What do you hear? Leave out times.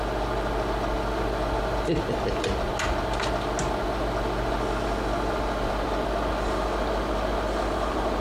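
Steady machine hum with a faint whine, unchanging throughout.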